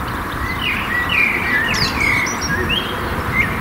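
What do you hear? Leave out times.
Small birds chirping in short, scattered calls over a steady low background rumble, with a faint steady tone underneath.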